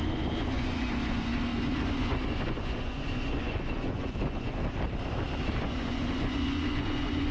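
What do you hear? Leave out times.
KTM 890 Adventure's parallel-twin engine running while riding, its note rising and settling several times, with wind noise on the microphone.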